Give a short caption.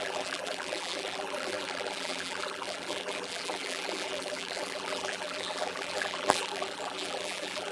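Aquarium water running steadily, an even rushing with a faint low hum beneath.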